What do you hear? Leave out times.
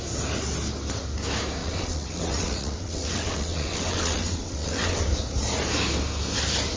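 Varnish brush stroking across a painted canvas.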